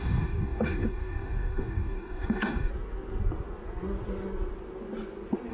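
Honeybee colony buzzing steadily over the open hive box, with a few sharp wooden knocks as the hive tool and frames are handled, the loudest about halfway through.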